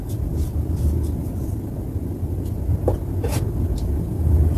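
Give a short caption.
Metal putty knife scraping and tapping as wall putty is spread on a wall and worked off a metal plate, in many short strokes over a steady low rumble.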